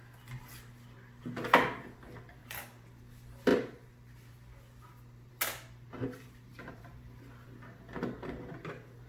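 3D-printed plastic turbine scoop parts being handled and pushed together on a wooden table: about five sharp plastic clicks and taps spread through, with softer rubbing and rustling between, over a faint steady hum.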